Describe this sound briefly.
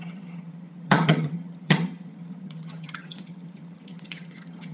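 Eggs cracked one after another on the edge of a ceramic plate and dropped in.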